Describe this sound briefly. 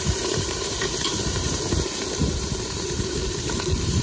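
Chicken pieces sizzling on a hot grill: a steady crackling hiss of fat and marinade cooking, with scattered sharp pops.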